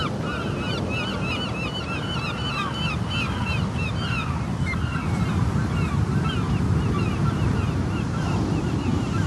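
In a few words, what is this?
seabird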